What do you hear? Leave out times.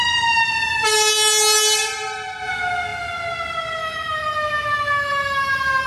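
Emergency vehicle sirens, loud.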